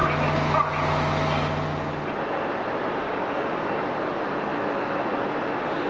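Train station sound: a train's steady low hum that cuts off abruptly about two seconds in, followed by a steady even rushing noise from a Renfe electric commuter train standing at the platform under the train shed.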